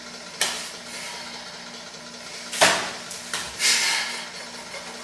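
Sharp smacks and a swish from a barefoot martial artist's strikes and stances in a White Crane kung fu form. There is one smack about half a second in and a louder one about two and a half seconds in, followed by a short hissing swish, over a steady low room hum.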